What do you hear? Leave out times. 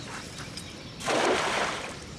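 A cast net being hauled in through the water by its rope.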